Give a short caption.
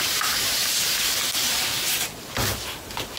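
Plastic cover film on a diamond painting canvas crinkling and rustling faintly as it is peeled back by hand from the canvas's adhesive.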